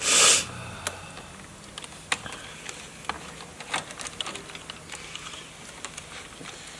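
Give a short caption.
Small clicks and taps of hands handling a cable and its fittings under a motorcycle.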